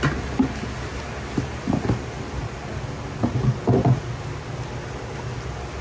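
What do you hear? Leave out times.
Hands handling sneakers and a cardboard shoebox.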